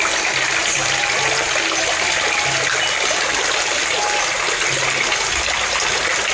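Steady trickle of running water at a small concrete fish pond, with one sharp click about two and a half seconds in.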